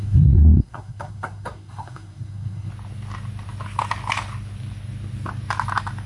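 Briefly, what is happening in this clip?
Small battery-powered toy sewing machine running.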